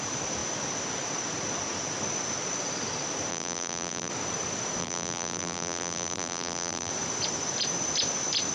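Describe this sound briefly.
Outdoor ambience.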